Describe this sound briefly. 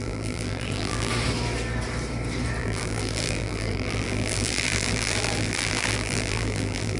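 Thin plastic garbage-bag sheeting rustling and crinkling as hands handle and smooth it over a bamboo kite frame, with a few sharper taps, over a steady low hum.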